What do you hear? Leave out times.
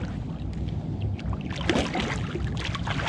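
Big blue catfish splashing and thrashing in shallow water as it swims off after release, in several short bursts.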